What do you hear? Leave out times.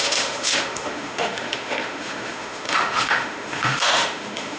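Unboxing of a 3-in-1 wireless charger: the cardboard box lid sliding off, packaging rustling and scraping, and the plastic charger pad, adapter and cable being lifted out and set down on a desk in a string of irregular clacks.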